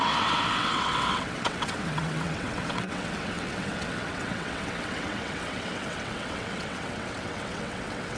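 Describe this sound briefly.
Steady hiss and patter of wet, slushy snow falling.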